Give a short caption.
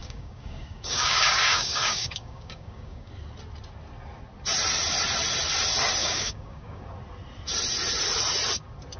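Gravity-feed airbrush hissing in bursts as its trigger is pressed and released, spraying thinned enamel onto a model car body.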